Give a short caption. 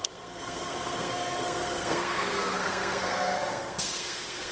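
Milltronics RH19 CNC vertical machining center running, its spindle and drives giving a steady whine made of several pitched tones.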